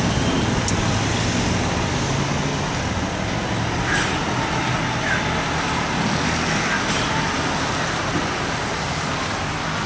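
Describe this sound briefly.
Renault T-range articulated lorry with a refrigerated trailer driving past, its diesel engine running steadily with road noise, growing fainter as it pulls away.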